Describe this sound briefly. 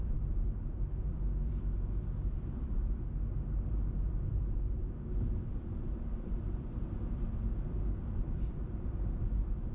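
Steady low rumble of engine and tyre noise inside the cabin of a car driving along a highway.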